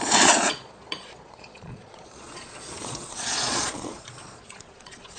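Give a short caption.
People slurping ramen noodles: several long, airy slurps with short pauses between them.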